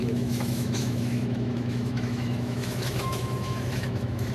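Steady low hum of a store interior's electrical and cooling equipment, with a short single beep a little over three seconds in.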